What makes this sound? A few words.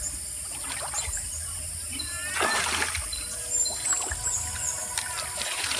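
water splashing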